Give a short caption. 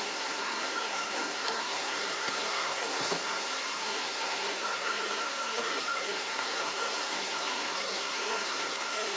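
Cooling fans of a Spondoolies SP36 X11 Dash miner running: a steady whirring with a hum and a higher held tone. A few light knocks come from cardboard box flaps being handled.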